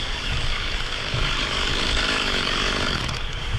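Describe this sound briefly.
Wind buffeting a helmet camera's microphone in gusts, with the rustle and scrape of a climbing rope being pulled through gloved hands.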